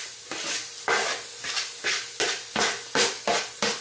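Spoon beating bean batter for akara in a plastic bowl: a steady run of sharp strokes, nearly three a second, each one a quick tap of the spoon against the bowl.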